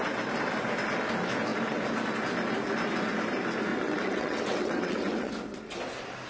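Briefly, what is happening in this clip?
Automatic cement-plastering machine running, its carriage climbing the mast with a steady, loud mechanical noise.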